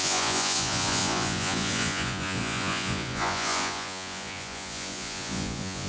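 Articulated cattle lorry moving slowly across wet concrete, its engine and tyres a low rumble under a rushing of wind on the microphone. The rushing is loudest just after the start and again about three and a half seconds in.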